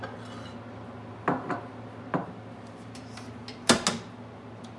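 Dishes clinking and knocking as a plate and a glass of water are taken out of a 1968 Husqvarna Cupol microwave oven and set down on a wooden table, and the oven's metal dome is swung shut. About half a dozen sharp knocks, the loudest about three and a half seconds in, over a low steady hum.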